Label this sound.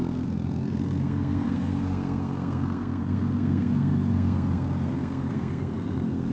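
kart engine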